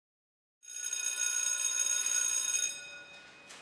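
Electric school bell ringing loudly for about two seconds, starting about a second in, then stopping and dying away.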